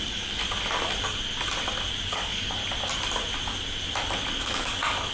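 Computer keyboard typing: soft, irregular key clicks over a steady background hiss and hum.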